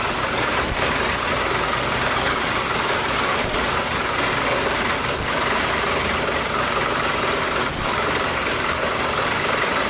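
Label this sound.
drilling rig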